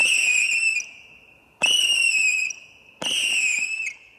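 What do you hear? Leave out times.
Bright Star Giant 18 Shot Barrage firework cake firing whistling shots.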